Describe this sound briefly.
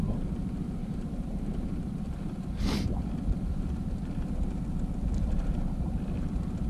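Honda outboard motor running steadily at trolling speed, mixed with wind buffeting the microphone.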